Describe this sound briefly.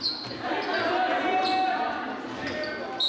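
A basketball dribbled on a hardwood gym floor, with sneakers squeaking and players and spectators talking and calling out, all echoing in the gym.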